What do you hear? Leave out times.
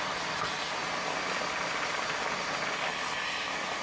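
Aerosol can of butane freezer spray hissing in one long steady spray onto a K-type thermocouple, chilling it well below freezing.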